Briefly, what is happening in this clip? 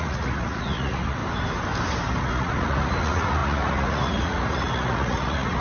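Outdoor ambience: a steady low rumble with a few short, falling bird chirps and some brief high peeps over it.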